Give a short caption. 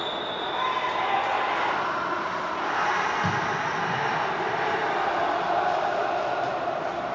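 Pitch-side sound of a football match in a near-empty stadium.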